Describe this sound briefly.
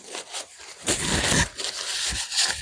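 Irregular scraping and rubbing of wooden pallet slats against each other and the bench, with a few sharp knocks, as the glued slats are pressed flat and clamped.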